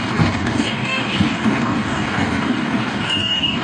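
Outdoor crowd noise from a stadium parade: a dense, steady babble of many voices, with a brief high steady tone near the end.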